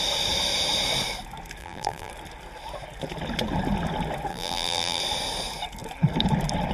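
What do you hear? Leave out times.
Scuba diver breathing through a regulator underwater: a short hiss on each inhale.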